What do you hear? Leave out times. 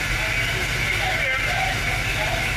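Steady low rumble of an idling diesel locomotive.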